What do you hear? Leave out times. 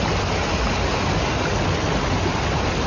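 Small rocky creek rushing over rocks in a shallow riffle: a steady rush of running water.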